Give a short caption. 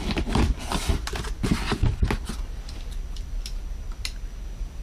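Packing tape being peeled and torn off a cardboard box, with the cardboard flaps rasping and knocking as the box is handled. The rips come irregularly, mixed with sharp clicks and taps.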